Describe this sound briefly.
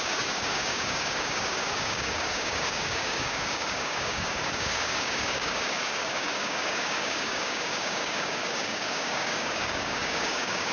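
Steady loud rush of fast-flowing floodwater in a swollen, muddy river, an even roar of water with no pauses.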